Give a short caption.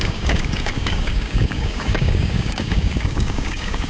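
Mountain bike clattering and knocking over a rough grassy trail, with a steady low rumble of wind and tyres on the rider's camera microphone.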